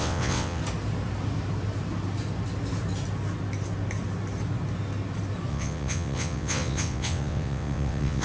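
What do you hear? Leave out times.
Metal spoon clinking and scraping against a large ceramic platter as rice is scooped up.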